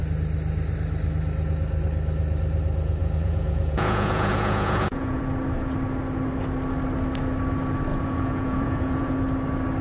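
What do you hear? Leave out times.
John Deere 7290R tractor's diesel engine running steadily, heard in several shots joined by abrupt jumps in level and tone.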